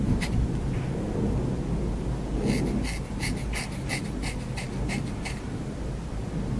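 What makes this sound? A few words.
razor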